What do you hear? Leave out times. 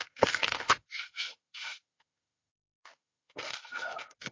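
Handling noise: scraping and rubbing in two spells of short bursts as an acoustic guitar is lifted and moved about close to the microphone.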